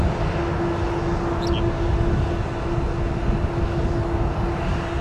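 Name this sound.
jet engine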